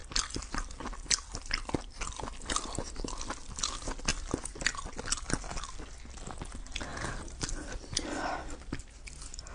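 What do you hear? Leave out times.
Close-miked chewing and biting of braised pork trotter, along with the meat being pulled apart by gloved hands. The sound is made of many short clicks throughout.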